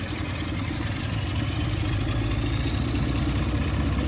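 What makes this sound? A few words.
diesel locomotive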